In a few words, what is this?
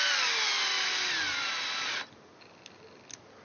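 cordless drill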